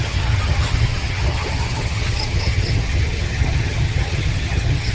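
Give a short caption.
Rural outdoor ambience: a steady high insect hiss over a low rumble.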